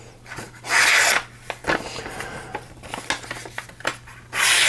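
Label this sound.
knife cutting paper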